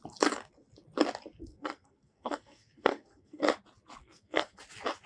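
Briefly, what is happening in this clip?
Close-miked chewing with crisp, crackling crunches and wet mouth sounds, a person eating crunchy food.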